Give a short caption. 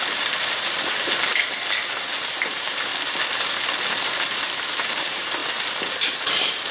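Oil sizzling steadily in a non-stick frying pan as a sauce and spice mixture fries, with a wooden spatula stirring and scraping.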